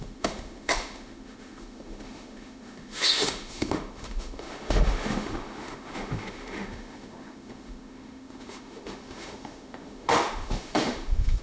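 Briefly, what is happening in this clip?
A cardboard shipping case being opened and emptied.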